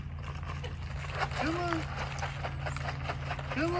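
A kitten clinging to a tree trunk meowing, short single calls that rise and fall, about two seconds apart, with a light scratchy rustle from its claws on the bark in between. A steady low hum runs underneath.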